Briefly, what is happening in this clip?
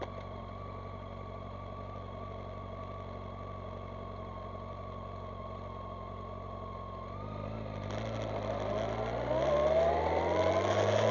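Motorcycle engine idling steadily.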